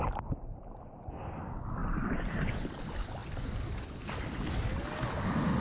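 Water splashing and churning close to a waterproof action camera at the waterline, with wind buffeting the microphone. Near the end the sound goes suddenly muffled for a moment as the camera dips under the water.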